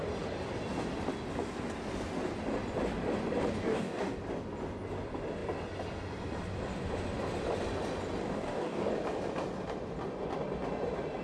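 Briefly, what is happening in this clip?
Freight train cars, centerbeam flatcars and covered hoppers, rolling steadily past: a continuous rumble of steel wheels on the rails with a clickety-clack.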